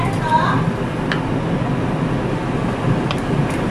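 Pan of stingray simmering in coconut milk on an electric stove, stirred with a wooden spatula that clicks lightly against the pan a few times over a steady low hum.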